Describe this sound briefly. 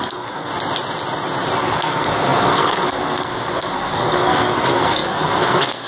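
Tempering spices and dry red chillies frying in hot oil in a kadai: steady sizzling with many small pops and crackles.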